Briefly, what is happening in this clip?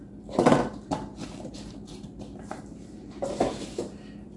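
Handfuls of peeled apple slices taken from a wire mesh strainer in a stainless steel bowl and set into a glass baking dish: about five short clattering, rustling handfuls.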